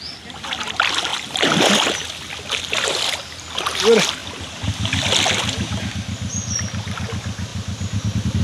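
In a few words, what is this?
water splash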